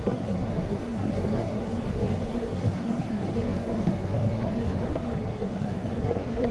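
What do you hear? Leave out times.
Car engine running with steady road noise, heard from inside a moving car.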